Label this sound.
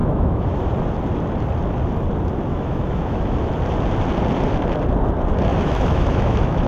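wind noise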